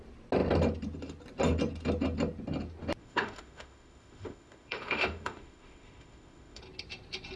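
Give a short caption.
Clicks, clinks and scrapes of metal parts being handled and fitted onto a bench grinder's shaft as the grinding wheel.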